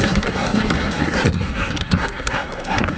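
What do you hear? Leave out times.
On-board sound of a Traxxas Summit RC monster truck driving over rough gravel: its electric motor and gear drivetrain whine, rising and falling in pitch with the throttle, over the crunch of tyres on stones and the knocks and rattles of the chassis and suspension.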